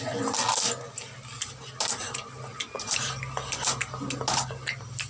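Scattered small clicks and taps over a low steady hum, with a short voice-like sound about half a second in.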